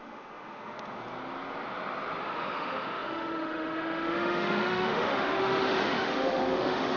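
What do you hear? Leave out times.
A 4x4 SUV's engine revving as it drives over sand dunes.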